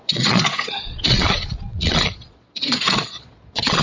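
A prospector's pick striking and scraping into hard, stony ground about once a second, five strokes in all, with stones clinking as the dirt is broken up to dig out a metal-detector target.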